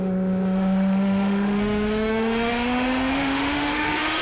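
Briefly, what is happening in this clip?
Nissan GT-R's twin-turbo V6 under hard track driving, revving up and down through the gears. The pitch climbs under acceleration, drops suddenly at several gear changes and falls away when the driver lifts.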